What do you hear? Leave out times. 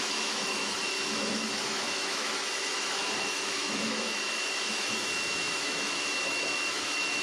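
Kärcher electric pressure washer running steadily, its pump motor giving a steady high whine under the hiss of the water jet spraying a motorcycle.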